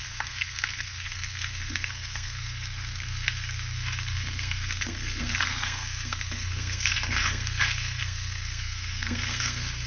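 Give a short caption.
Rice and sausage sizzling as they stir-fry in a wok, with a wooden spoon scraping and knocking against the pan as it tosses the rice. A steady frying hiss with frequent short clicks from the spoon.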